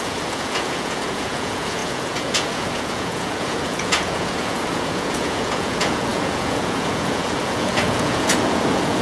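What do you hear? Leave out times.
Steady rain falling.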